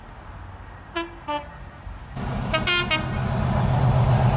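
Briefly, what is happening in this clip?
Trains passing through stations and sounding their horns: a string of short clips, each with brief pitched horn blasts over the low rumble and rush of the passing train, with abrupt cuts between clips.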